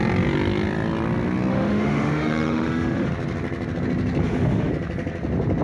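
Motorcycle engines revving while held at a drag-race start line, the engine note climbing and dipping over the first three seconds, then a rougher blend of engine noise.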